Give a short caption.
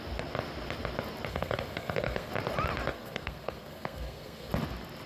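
Distant fireworks display.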